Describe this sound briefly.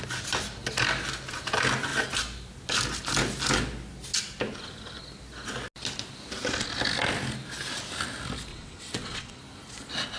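Hard drypoint needle scratching lines into a metal engraving plate.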